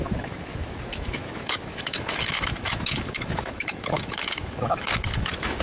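A bundle of metal tent poles clanking and clinking against each other as they are handled and pushed into a canvas bag, a dense run of sharp metallic knocks starting about one and a half seconds in.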